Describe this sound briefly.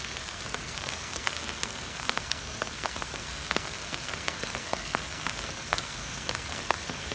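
Steady rain falling on broad leaves and foliage, a constant hiss with many separate drop hits ticking on the leaves.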